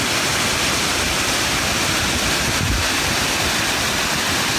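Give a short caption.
Waterfall pouring into a rocky river pool.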